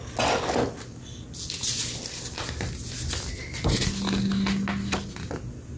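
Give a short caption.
Hands handling board-game pieces in a cardboard box: card decks and game pieces lifted out of the tray.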